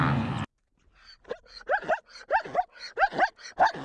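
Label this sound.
sheep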